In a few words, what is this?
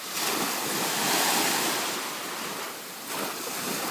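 ocean waves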